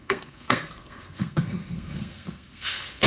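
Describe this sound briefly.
Hi-Capa gas blowback airsoft pistol firing shots over a chronograph.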